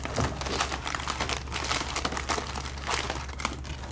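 Plastic film wrappers of individually packed French Pie biscuits crinkling as the packets are shuffled and spread across a wooden table, a dense run of fine crackles that comes in a few thicker flurries.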